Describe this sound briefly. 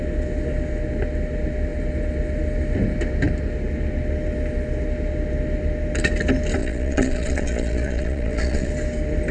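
Steady low rumble of a running fire apparatus engine with a constant whine over it, broken by a few sharp knocks.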